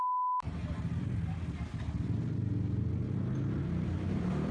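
Steady 1 kHz test tone that cuts off about half a second in, then a loud low rumble of street noise.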